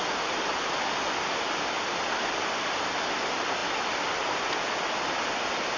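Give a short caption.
A steady, even rushing hiss with no distinct events, unchanged throughout.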